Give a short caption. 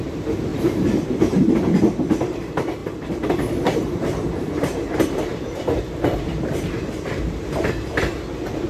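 Express train coaches running at speed, wheels clicking irregularly over rail joints and points, heard from an open coach door.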